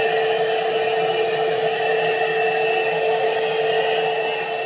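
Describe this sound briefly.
Tub vacuum cleaner running steadily as it sucks up polystyrene beanbag beads through its wand.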